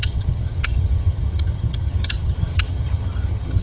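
A flint spark striker scraped again and again at the mouth of an exothermic welding mold to light the starter powder for a copper ground-rod weld. It gives about seven short, scratchy clicks at uneven intervals over a low rumble.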